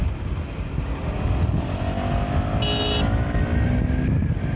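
KTM Duke 250's single-cylinder engine accelerating hard, its pitch rising steadily, dropping at an upshift about three seconds in, then climbing again, over wind rumble on the microphone. A brief high beep sounds at the shift.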